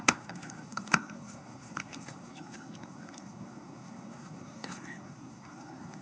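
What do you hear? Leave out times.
Light clicks and taps of a small screwdriver and fingers against the plastic belt mount of a holster while its little screws are worked loose.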